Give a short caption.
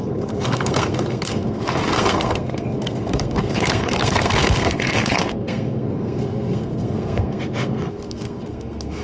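A steady low hum.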